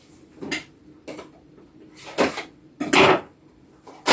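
Small cardboard box of dried calendula being opened by hand: five short rustles and scrapes of card and paper, the loudest about three seconds in.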